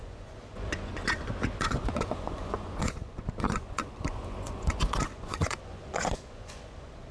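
Handling noise on an action camera as it is moved and tipped back: a string of sharp clicks and knocks with low rubbing and bumping, stopping about six and a half seconds in.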